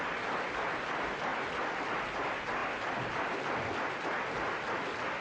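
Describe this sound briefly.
Audience applauding: a steady, dense patter of clapping.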